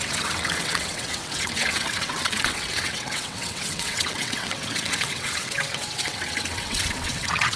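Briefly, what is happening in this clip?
A thin stream of water pouring into a metal basin of produce, splashing as hands rinse tomatoes, chillies and greens in it, with scattered small knocks from handling.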